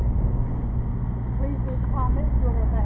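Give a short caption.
Steady low rumble of road traffic going by.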